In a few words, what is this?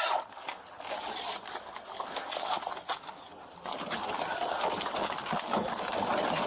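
pry bar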